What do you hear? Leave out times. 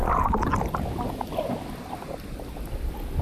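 Underwater sound from a camera held just below the surface while snorkelling: water gurgling and sloshing around the housing, a low rumble, and scattered clicks.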